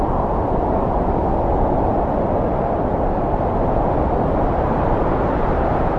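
Steady, even rushing noise, strongest in the low and middle range, with no distinct events.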